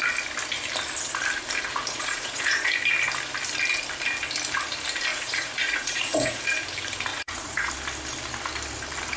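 Batter-coated prawns deep-frying in hot oil in a wok: a steady sizzle with many small crackles. The sound drops out for an instant about three-quarters of the way through.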